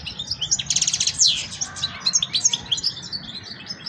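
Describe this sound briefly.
A European goldfinch singing.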